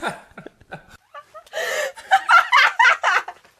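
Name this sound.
laughter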